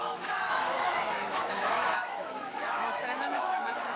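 A crowd of demonstrators shouting together, many voices overlapping.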